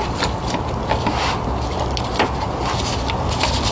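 Scattered light clicks and taps of a screwdriver and gloved hands working a bolt on the engine's auxiliary pump bracket.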